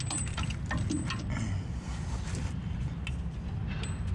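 Light metallic clinks and rattles of a hand tool and the shock absorber's mounting hardware being handled, a quick run of them in the first second and a half and a couple more near the end, some with a thin ringing note.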